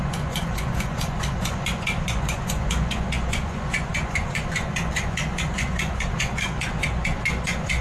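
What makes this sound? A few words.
spoon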